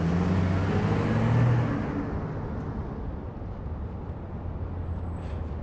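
A car engine pulling away, its note rising and getting louder up to about one and a half seconds in, then fading to a faint low hum as the car drives off.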